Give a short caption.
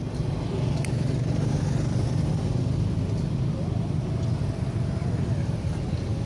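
Road traffic.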